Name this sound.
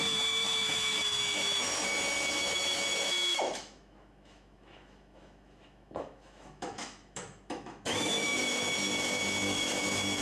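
air ratchet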